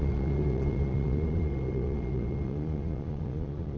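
Cessna 208B's PT6A turboprop running at low power, heard inside the cockpit while taxiing: a steady rumble with a thin high turbine whine, slowly fading out near the end.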